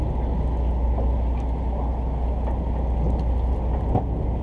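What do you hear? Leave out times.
Fishing boat's engine running steadily, a continuous low drone, with a few faint clicks over it.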